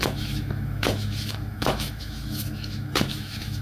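Tarot deck being shuffled by hand, heard as four faint, sharp card snaps about a second apart over a low steady hum.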